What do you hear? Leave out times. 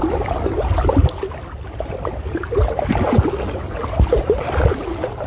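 Water sloshing and splashing in irregular surges as people wade through waist-deep floodwater, with wind rumbling on the microphone.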